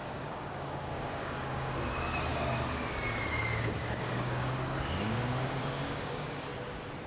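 Road traffic with double-decker buses passing; the engine drone swells as a bus goes by close about halfway through. High whines fall in pitch as it passes, and an engine note rises soon after.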